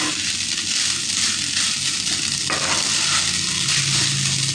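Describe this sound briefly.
Wooden spatula stirring and scraping rice around a nonstick frying pan, many quick scrapes and taps over a steady sizzle of frying.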